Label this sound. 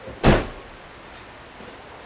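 car engine cranking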